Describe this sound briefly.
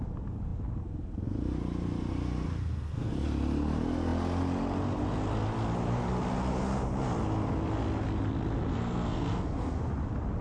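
Motorcycle engine heard from the rider's seat, riding at low speed: the engine note rises as it is throttled up and drops back as the throttle is eased off, several times over.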